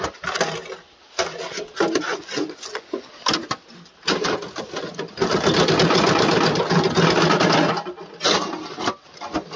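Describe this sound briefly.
Thin sheet-metal panels of a Winnerwell ultralight folding wood stove clinking, knocking and scraping against each other as the stove is taken apart and its plates stacked flat.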